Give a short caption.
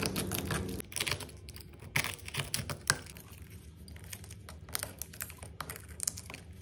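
Shattered iPhone XR back glass being chipped and scraped off with a metal pick: irregular sharp clicks and crackles of glass breaking away.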